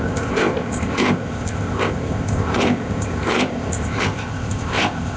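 Semi-trailer landing gear being cranked down by hand: a regular clunk about every two-thirds of a second as the crank handle turns the gearbox. Under it runs the steady hum of an idling truck engine.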